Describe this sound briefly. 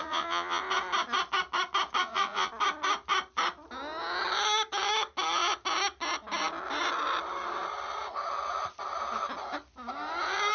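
Chickens clucking, with many overlapping calls throughout.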